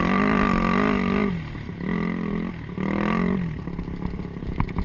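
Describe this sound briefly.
Dirt bike engine revving up and down over and over with the throttle as it rides a trail.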